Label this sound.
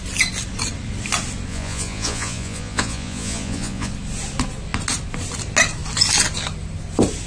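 fork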